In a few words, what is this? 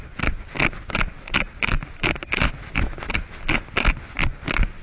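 footsteps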